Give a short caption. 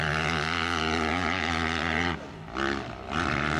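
Motocross bike engine running at high revs under hard acceleration up a hill, the rider lifting the front wheel.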